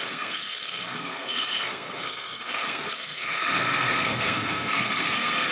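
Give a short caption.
Portable butane-canister gas torch burning with its flame on aluminium.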